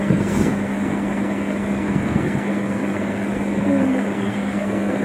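Steady mechanical hum with an even hiss underneath, with a few faint rustles from the bedding.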